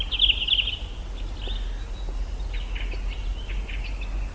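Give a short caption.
Songbird singing.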